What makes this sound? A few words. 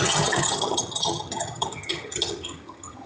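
liquid pouring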